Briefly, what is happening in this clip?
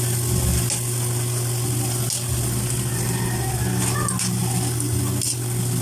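Rice noodles being tossed with metal tongs in an aluminium wok of bubbling broth: a steady sizzle, with a few sharp clicks of the tongs against the wok. A steady low hum runs underneath.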